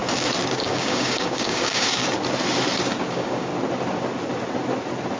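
A person exhaling a large cloud of e-cigarette vapour, a breathy hiss that swells about one and a half seconds in, with scattered small clicks from handling the vape mod.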